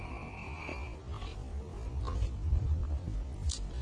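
Low, uneven rumble of wind and handling noise on a handheld phone's microphone, with a faint high tone in the first second and one sharp click near the end.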